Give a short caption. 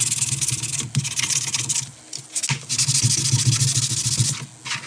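Sandpaper scratching on wood as a small wooden puzzle piece is hand-sanded with a loose sanding disc, in back-and-forth strokes with short pauses.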